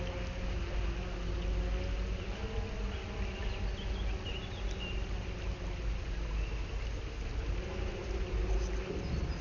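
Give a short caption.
Outdoor ambience: wind rumbling on the microphone.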